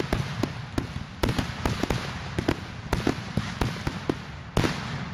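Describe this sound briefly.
Rapid barrage of aerial firework shells bursting.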